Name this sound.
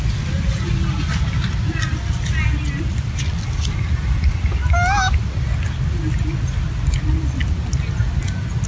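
monkey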